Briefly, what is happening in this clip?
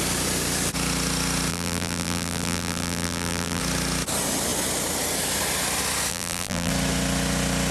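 Pressure washer running steadily, its wand spraying a jet of water with a hiss over a low machine hum. The sound jumps abruptly several times as the footage cuts.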